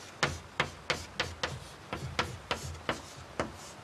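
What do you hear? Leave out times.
Chalk on a blackboard as numbers are written.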